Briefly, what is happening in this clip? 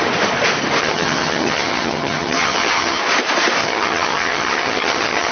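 Train of passenger coaches behind a diesel and a steam locomotive running along the track, its wheels clicking over the rail joints in a dense, continuous patter over a steady rumble.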